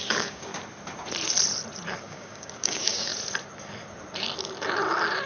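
A baby being spoon-fed formula milk from a steel spoon: about four short wet slurping and scraping noises at the lips, a second or more apart.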